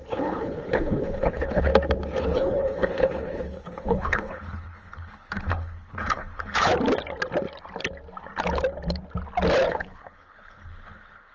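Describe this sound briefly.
Muffled underwater water noise picked up through a speargun-mounted camera's waterproof housing, with irregular knocks and bumps as the diver swims with a speared striped bass.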